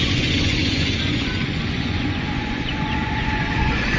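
Steady low rumble of motor vehicle engines and traffic.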